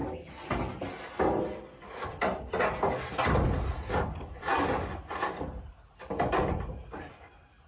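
A corrugated iron roofing sheet being slid and shifted by hand over the timber roof framing: a series of irregular scraping rasps and clunks, which die away about seven seconds in.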